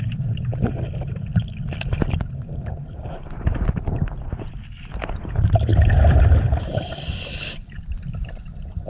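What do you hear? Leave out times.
Scuba regulator heard underwater through the camera housing: rumbling bursts of exhaust bubbles alternating with about four short hisses of inhalation. Between breaths come sharp clicks and scrapes from gloved hands working the riverbed.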